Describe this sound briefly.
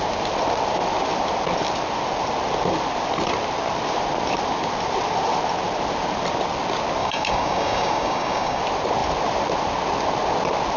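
Ice axe picks and crampon points scraping and tapping on rock.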